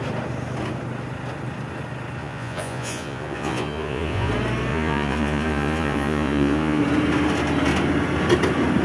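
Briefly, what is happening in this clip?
Diesel engine of a Mitsubishi tandem-axle dump truck driving across a dirt site. The engine revs up several times as it pulls away and turns, with a few brief sharp clicks.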